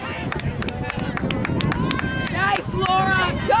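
Sideline spectators' voices calling out at an outdoor youth soccer game, building to shouts near the end. A rapid run of sharp clicks fills the first couple of seconds.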